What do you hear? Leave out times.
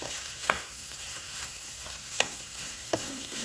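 Fried rice being stir-fried in a nonstick pan with a wooden spatula: a steady sizzle of frying under frequent clicks and scrapes of the spatula against the pan.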